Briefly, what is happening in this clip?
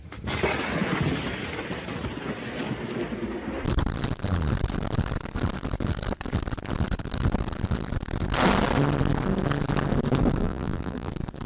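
Close lightning strikes with cracking thunder, loud enough to overload the microphone, in several recordings joined with abrupt cuts.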